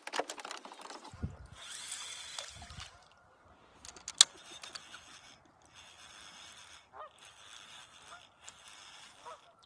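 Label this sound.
waterfowl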